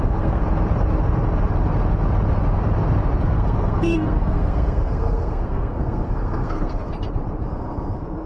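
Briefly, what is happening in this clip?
Motorcycle on the move: steady engine and wind noise on the microphone.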